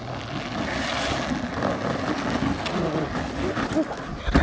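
Plastic wheels of a low drift trike rolling and skidding on asphalt: a scraping hiss that grows louder over the first second, then a few knocks near the end as the trike spins out and tips over.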